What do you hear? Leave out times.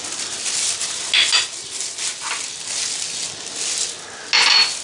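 Kitchen handling sounds as ingredients go into a plastic mixing bowl: about four sharp taps and knocks of containers and utensils against the bowl, with soft rustling of the food in between.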